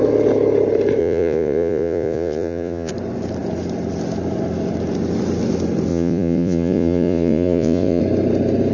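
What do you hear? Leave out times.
Simulated engine rumble from an ESS-Dual+ engine sound simulator on an RC rock crawler, a continuous engine note whose pitch rises and falls slowly. Faint crackles and scrapes from the truck's tyres on rock and dry twigs run underneath.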